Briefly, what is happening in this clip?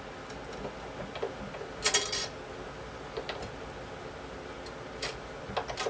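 Scattered, irregular light clicks and ticks from restringing an acoustic guitar: a steel string being fitted at the tuner post and a plastic string winder working the tuning key.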